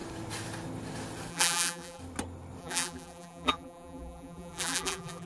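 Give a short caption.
Brown liquid seasoning being poured into a hammered stainless steel saucepan and stirred with a silicone spatula, with a few short splashes and sharp clinks against the pan over a steady low hiss.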